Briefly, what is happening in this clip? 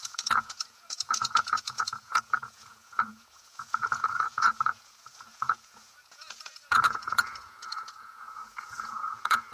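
Dry grass and clothing scraping and rustling against a body-worn action camera as the wearer crawls low through grass, in irregular bursts with many sharp clicks and scrapes.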